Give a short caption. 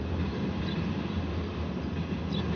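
Freight cars of a CN manifest train rolling past.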